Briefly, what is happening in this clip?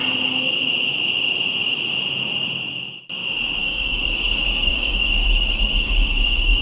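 Night chorus of crickets: a steady, high-pitched trilling with several pitches layered.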